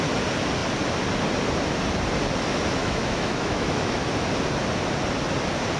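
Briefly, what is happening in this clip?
Steady rush of ocean surf and wind on a rocky coast, with no separate wave crashes standing out.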